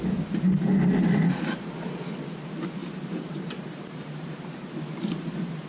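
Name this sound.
welding wire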